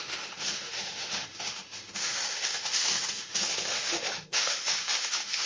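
Aluminium foil crinkling and rustling as it is folded and pressed tightly around a fish parcel, a continuous run of quick irregular crackles.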